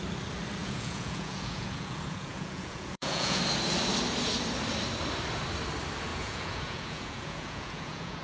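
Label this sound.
road traffic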